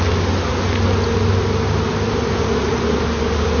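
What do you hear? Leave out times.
Swarm of honeybees buzzing around a hive box in a steady, dense hum, with a few faint clicks.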